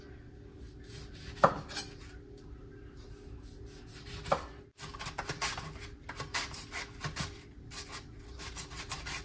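A knife slicing a lemon on a wooden cutting board, with a couple of sharp knocks. About halfway through, this gives way to an onion half pushed back and forth over a stainless steel mandoline slicer in quick strokes, several a second.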